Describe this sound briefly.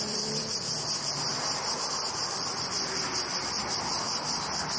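Cicadas singing.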